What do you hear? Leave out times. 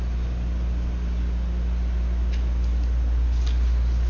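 Steady low electrical hum with a few faint clicks.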